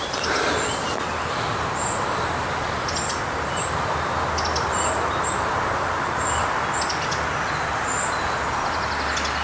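Countryside ambience: a steady hiss with a small bird's short, high chirps repeating about once a second and a few quick trills.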